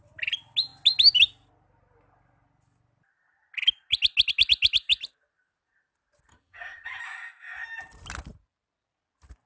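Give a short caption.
Caged ruby-throated bulbul (kutilang emas) singing short bursts of rapid, high whistled notes, five phrases with pauses between them.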